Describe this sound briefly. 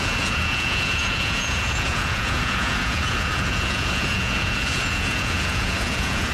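Norfolk Southern manifest freight train passing, its diesel locomotives and freight cars making a steady low rumble as the wheels roll on the rails, with a thin steady whine above it.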